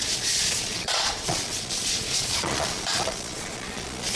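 Metal clanks and clinks as a metal roasting pan and its utensils are handled on a counter: four sharp knocks over a few seconds.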